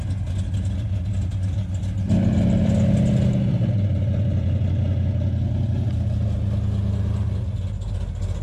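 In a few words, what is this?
car engine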